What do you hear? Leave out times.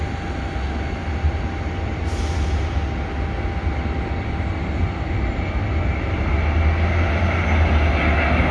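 McDonnell Douglas MD-11F trijet freighter's engines at takeoff power through the takeoff roll and climb-out.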